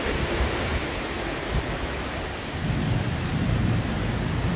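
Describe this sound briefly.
Heavy rain pouring down steadily in a thunderstorm.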